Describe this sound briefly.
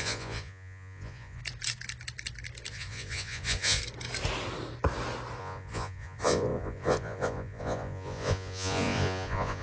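A small Tomica die-cast toy car handled in the fingers: scattered clicks and taps with soft rubbing and rustling between them.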